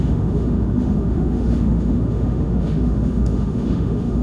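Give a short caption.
Steady low room hum, with faint scratchy rustles of a pipe cleaner being twisted and wrapped by hand.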